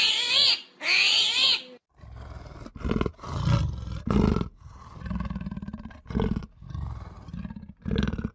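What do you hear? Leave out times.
Animal calls in three runs: about a dozen short, ringing, pitched calls.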